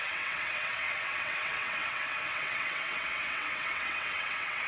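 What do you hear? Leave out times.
H0-scale model freight train running on the layout's track: a steady hum and rolling noise from the locomotive's motor and the wheels on the rails, with faint ticks.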